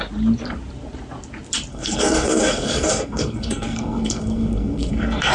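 People slurping and chewing spicy Korean fire noodles, with two louder slurps, one about two seconds in and one about five and a half seconds in, and light clicks of forks against plates.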